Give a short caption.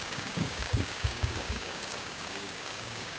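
Steady outdoor hiss with a few short dull thumps.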